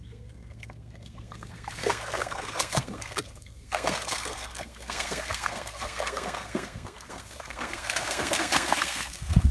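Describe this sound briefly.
Black Labrador wading in a shallow stream, water sloshing and trickling around it.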